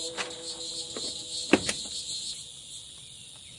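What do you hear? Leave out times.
Steady, high-pitched insect buzzing.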